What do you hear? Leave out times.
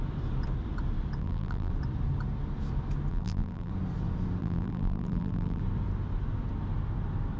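Kia Rio's 1.2-litre four-cylinder petrol engine and tyre and road noise heard inside the cabin while driving at steady speed.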